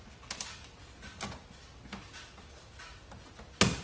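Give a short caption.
Plastic retaining tabs of a VW front emblem clicking as the badge is pressed by hand onto its grille mount on a Golf GTI MK7: a few light clicks.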